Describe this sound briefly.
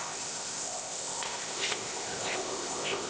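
Steady hiss of compressed air being let out of the plate mounting machine's pneumatic air shaft as its pressure is released.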